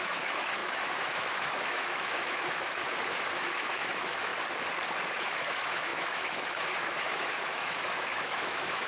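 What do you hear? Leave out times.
Water rushing and hissing in the jet wake behind a Sea-Doo GTX personal watercraft cruising at low speed.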